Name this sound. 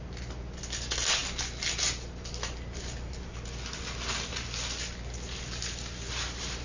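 card pack wrapper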